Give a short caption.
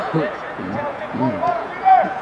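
Players and coaches shouting short calls across an open football pitch during play, in separate bursts with quieter gaps, and a few sharp knocks of the ball being kicked.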